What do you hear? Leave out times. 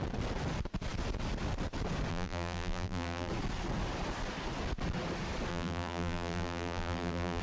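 A stash of consumer fireworks going off all at once by accident: a dense, unbroken barrage of bangs and crackling.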